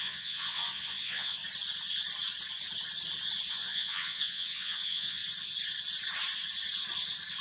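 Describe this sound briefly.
Steady, high-pitched insect chorus, a continuous shrill buzzing.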